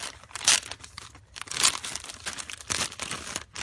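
Clear plastic packaging bag crinkling in irregular bursts as hands handle it, loudest near the start.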